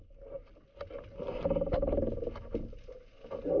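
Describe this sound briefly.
Underwater sound: a steady faint drone.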